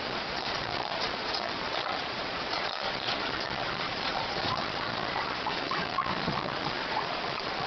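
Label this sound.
guinea pig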